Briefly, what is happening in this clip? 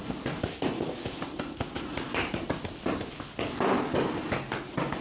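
Hands lightly tapping down a leg through soft trousers.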